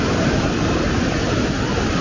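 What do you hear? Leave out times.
Steady, loud outdoor rushing noise with a rumbling low end, unbroken throughout.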